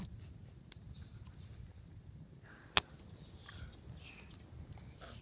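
Wood fire in a fire pit crackling, with scattered small pops and ticks and one sharp, loud pop about two and a half seconds in.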